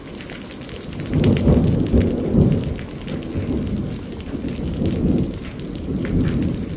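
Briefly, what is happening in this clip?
Steady rain with two long rolls of low rumbling thunder.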